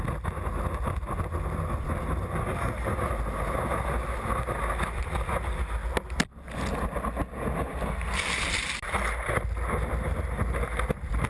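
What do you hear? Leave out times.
Water rushing and wind buffeting a camera riding at the water's surface, a steady loud rumble with splashing.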